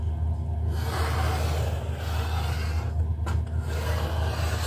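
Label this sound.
pen on cardboard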